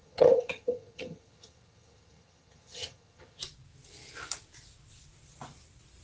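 Tarot cards being dealt from the deck and laid down on a cloth-covered table. A sharp tap about half a second in is followed by a few lighter ticks, then soft brushes and taps as cards slide into place.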